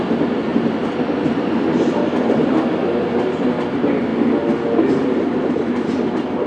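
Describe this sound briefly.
Long passenger train running past a station platform.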